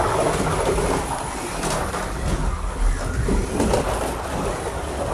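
A magnetless McLaren slot car running fast on a plastic Carrera track: its small electric motor whirs while the guide and tyres rattle and clatter along the slotted track, with light clicks. The car is being thrown into deliberate slides in the corners.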